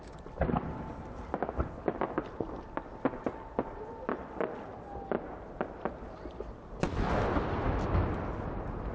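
Aerial firework shells: a run of sharp cracks and pops for several seconds, then one much louder 10-go (12-inch) shell burst about seven seconds in, followed by a long rolling echo that fades slowly.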